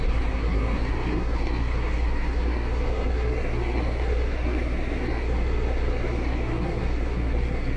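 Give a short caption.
Scania K280 city bus under way, heard from inside the cabin: a steady low engine and road rumble.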